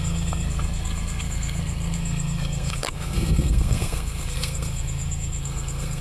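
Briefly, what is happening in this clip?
Cat eating from a plastic bowl: a few sharp clicks.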